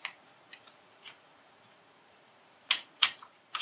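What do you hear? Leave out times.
Self-adjusting wire stripper clicking and snapping as its jaws grip and strip the insulation from thin USB cable wires: a string of separate sharp clicks.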